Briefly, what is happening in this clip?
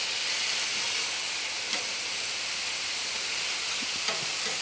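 Carne asada and marinated chicken frying on a hot Blackstone steel flat-top griddle: a steady, even sizzle, with a few light clicks and scrapes of metal tongs against the steel as the meat is turned.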